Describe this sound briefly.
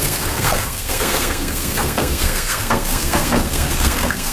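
Raw chicken pieces being mixed by hand in a soy-sauce and sesame-oil marinade: irregular wet squishing and clicking.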